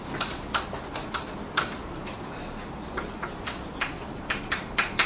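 Irregular light clicks and taps, about fifteen in five seconds, over a faint steady room hiss.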